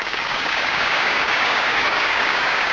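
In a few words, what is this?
audience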